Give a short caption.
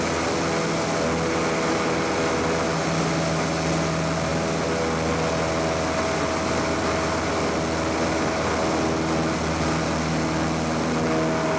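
Light single-engine aircraft's piston engine and propeller heard from inside the cockpit, running steadily in flight.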